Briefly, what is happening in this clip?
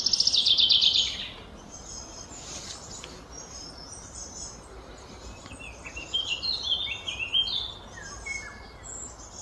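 Wild birds calling outdoors.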